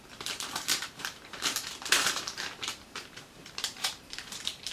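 Plastic fishing-bait packaging crinkling and rustling in the hands as it is handled, with an irregular run of crackles, the loudest about two seconds in.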